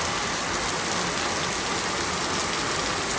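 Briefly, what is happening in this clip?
Heavy rain falling in a steady, dense hiss, with a faint steady tone underneath.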